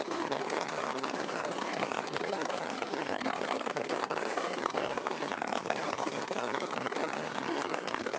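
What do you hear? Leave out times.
Steady rush of wind and road noise from a car driving at speed.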